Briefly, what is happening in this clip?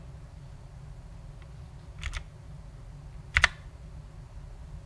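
Vintage Cherry MX Blue switches on an HMC C386SX keyboard clicking as keys are pressed one at a time.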